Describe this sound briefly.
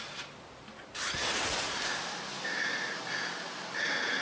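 A man breathing heavily.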